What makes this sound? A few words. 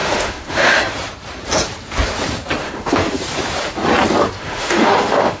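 clothing rustle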